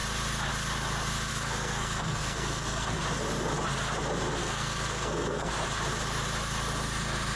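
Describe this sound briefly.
Briggs & Stratton engine of a Craftsman gas pressure washer running steadily, with the high-pressure spray hissing from the wand onto the metal service bed.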